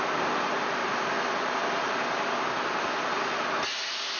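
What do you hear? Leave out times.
Semi-automatic PET bottle blow moulding machine at work.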